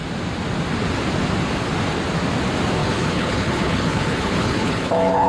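A steady rushing noise, like surf or static, fades in at the start and holds level, then cuts off abruptly near the end. Just before it stops, a soft electric piano chord comes in.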